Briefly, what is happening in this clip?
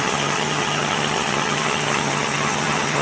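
Vacuum pump of a Vacuum Former 725 FLB switched on, running steadily with a rushing noise over a hum as it draws the heated styrene sheet down onto the mould.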